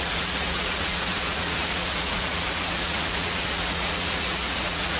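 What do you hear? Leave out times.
Steady hiss with a low electrical hum underneath, the noise floor of the livestream's audio feed during a silent pause.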